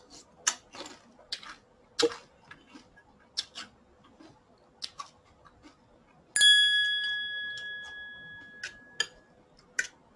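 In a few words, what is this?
cereal and spoon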